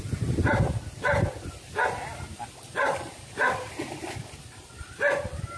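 A dog barking repeatedly: about six short barks, spaced roughly a second apart.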